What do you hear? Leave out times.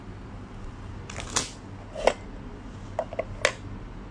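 Scattered clicks and light clinks of a clear plastic cutlery case being handled and opened, with a stainless steel spoon and chopsticks knocking against the plastic as the spoon is lifted out. About a dozen separate short knocks, none lasting.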